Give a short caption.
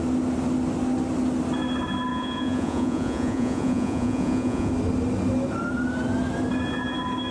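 Muni light rail vehicle's steady low hum and running noise while standing at a signal.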